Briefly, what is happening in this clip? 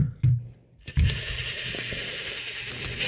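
Cordless drill/driver running slowly to unscrew the housing screws of a cordless impact driver.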